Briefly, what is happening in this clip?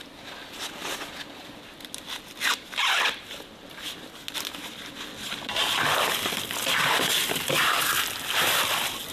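Hands mixing cubed raw beef with salt in a metal basin.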